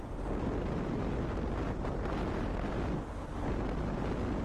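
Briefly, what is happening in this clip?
Loud, steady wind buffeting on the microphone while riding a motorcycle, with the bike's engine and road noise underneath.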